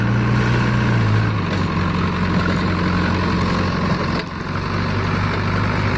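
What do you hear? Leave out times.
Diesel engine of a JCB 3DX backhoe loader running under load as the front bucket pushes soil. The revs rise and fall.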